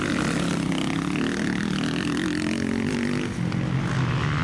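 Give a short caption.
Motocross bike engines revving hard and easing off as riders race past, the pitch rising and falling over and over.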